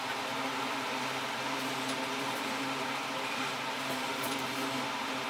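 Steady background hum and hiss of room noise, with one sharp click just after the start.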